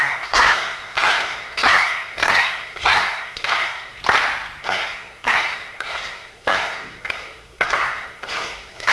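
A group of people clapping together in a steady rhythm, about three claps every two seconds.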